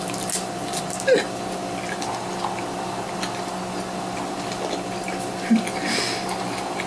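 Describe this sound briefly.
A person quietly chewing a bitten-off piece of breaded mock chicken nugget: soft mouth sounds with a few faint clicks.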